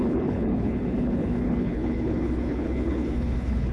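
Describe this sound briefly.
Honda CBR600RR's inline-four engine running at a steady cruising speed, heard over wind noise.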